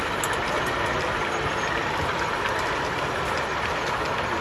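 Steady background noise of a busy exhibition hall, with a model train of coal hopper wagons running along the layout.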